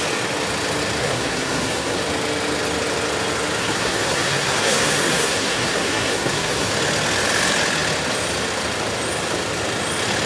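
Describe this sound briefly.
Engines of a slow-moving convoy of police motorcycles and a military vehicle running steadily as they pass.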